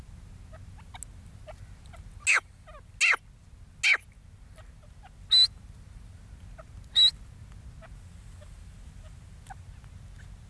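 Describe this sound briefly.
Grey francolins calling at close range.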